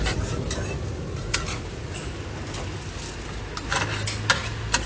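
Metal tongs clinking irregularly against a steel grill tray and a foil-lined plate as grilled pork tripe pieces are picked up and moved.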